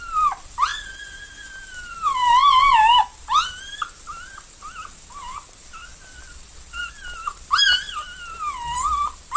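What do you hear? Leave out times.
Newborn whippet puppies whimpering and squeaking as they nurse: high-pitched cries that rise and fall.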